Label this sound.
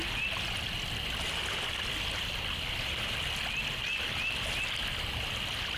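stream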